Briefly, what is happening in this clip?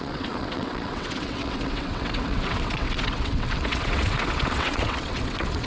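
Bicycle tyres rolling over rough, gritty old asphalt: a steady crackling rolling noise, with irregular low wind rumble on the action-camera microphone.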